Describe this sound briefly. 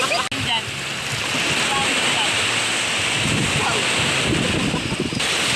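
Steady wash of small waves on a sand beach, with wind noise on the microphone.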